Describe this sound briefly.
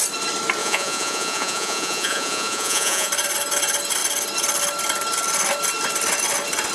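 Wood lathe turning a large wooden blank while a hand-held turning tool cuts into it: a steady, dense scraping and chattering of the tool edge on the spinning wood, with a constant thin whine underneath.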